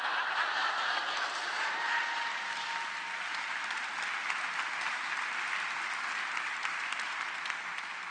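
Large audience giving a standing ovation: dense, steady applause that eases off slightly near the end.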